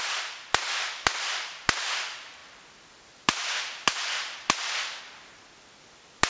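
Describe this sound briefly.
Keltec P17 .22 LR pistol fired in quick strings of shots, each sharp crack trailing off in a short echo.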